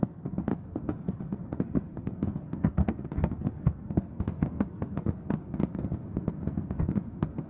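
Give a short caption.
Aerial firework shells bursting in quick, irregular succession over a continuous low rumble.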